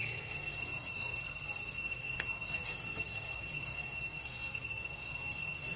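Steady high-pitched whine of cicadas droning in the trees. A few short, falling high chirps and a single click sound over it.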